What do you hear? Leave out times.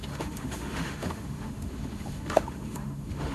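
Wind on the microphone and water moving around a small boat on choppy sea.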